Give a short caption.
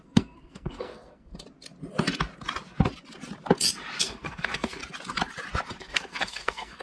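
Product packaging being opened and handled by hand.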